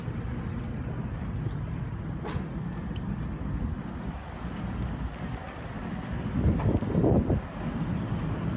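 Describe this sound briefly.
Carrier rooftop package air-conditioning unit running just after start-up, its compressor and condenser fan giving a steady low hum.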